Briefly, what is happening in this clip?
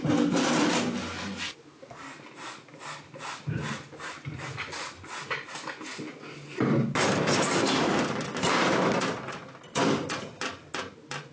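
Hand trigger spray bottle misting water over seed-starting pots.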